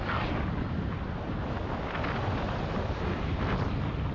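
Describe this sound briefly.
Heavy wind noise on the microphone from riding speed, with a snowboard's edges hissing and scraping over groomed snow in swells as it turns.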